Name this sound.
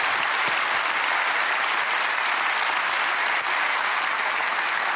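audience applause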